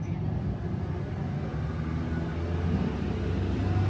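Steady low engine hum from a running motor vehicle, growing a little louder in the second half.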